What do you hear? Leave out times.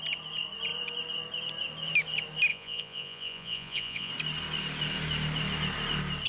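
Belalang kecek (walang kecek) katydid calling: a very loud, high, rapidly pulsing chirp that keeps an even rhythm throughout.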